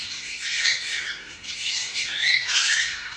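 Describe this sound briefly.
Several caged parakeets chirping and squawking, short high calls repeating over and over.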